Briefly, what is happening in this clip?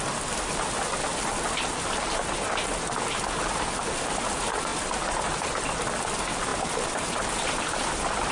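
Steady rain on window glass: an even hiss with many small sharp ticks of drops striking.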